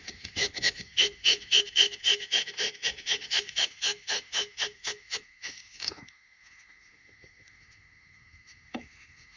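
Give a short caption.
A rubber-tapping knife shaves a thin strip of bark along the sloping tapping cut of a rubber tree.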